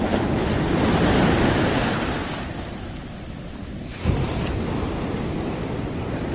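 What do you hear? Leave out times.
Small ocean waves breaking at the shoreline and washing up the sand in foamy swash.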